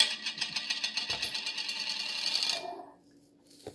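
Rapid metallic rattling from a small tea tin being shaken or handled, a dense run of fine ticks that starts suddenly and stops after about three seconds.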